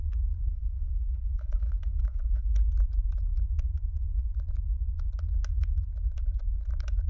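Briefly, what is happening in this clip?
Typing on a laptop keyboard.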